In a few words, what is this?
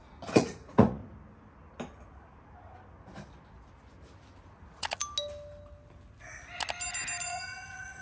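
rooster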